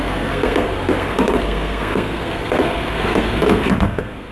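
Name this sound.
fireworks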